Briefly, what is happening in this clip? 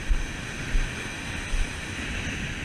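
Ocean surf breaking and washing up the beach.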